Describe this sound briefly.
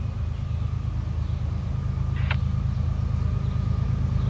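Three CSX diesel locomotives at the head of a freight train approaching, their engines running as a deep steady rumble that grows louder throughout.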